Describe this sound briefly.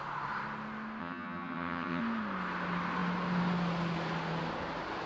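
Camouflaged Hyundai i30 prototype driven hard on a race track.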